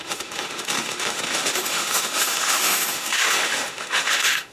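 1982 pennies clinking and jingling together as a hand handles a pile of them, with two louder clinks about three and a half and four and a half seconds in.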